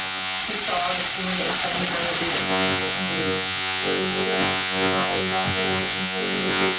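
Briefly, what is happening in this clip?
Diced tofu frying in a little oil in a nonstick skillet: a steady sizzle.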